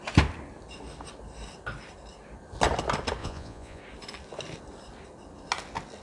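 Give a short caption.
Gritty potting mix with granite grit poured from a plastic trowel into a terracotta pot and pressed down by hand: scattered short rustles, scrapes and light taps, in a couple of clusters.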